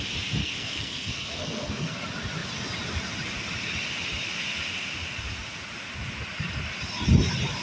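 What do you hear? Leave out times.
Sea waves breaking and washing onto a pebble beach: a steady surf hiss that swells and eases, with irregular low thumps throughout.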